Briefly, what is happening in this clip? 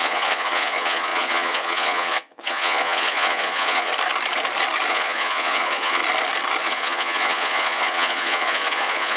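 Hand-cranked coffee mill grinding coffee beans, a steady crunching rattle of the burrs as the crank is turned, broken by three very short stops.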